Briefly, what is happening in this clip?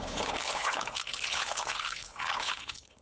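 A string of separate crushing sounds as a car tyre rolls over one object after another, including an aerosol deodorant can, a pile of meringue cookies and cucumbers. Each is heard as cracks, crunches and crackles, with short pauses in between.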